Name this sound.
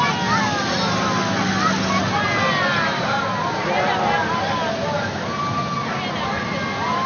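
crowd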